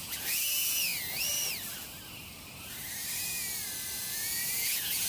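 Warlark Pro 85 micro brushless quadcopter's ducted-fan motors whining in flight, the pitch jumping up and down twice with the throttle in the first couple of seconds, then running steadier and fainter.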